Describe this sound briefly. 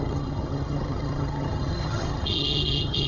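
Suzuki Gixxer motorcycle running in traffic, with steady engine and road noise.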